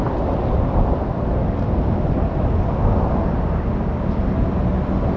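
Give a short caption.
Car engine idling, a steady low rumble.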